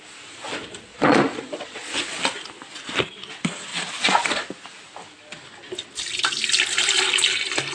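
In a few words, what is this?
pouring water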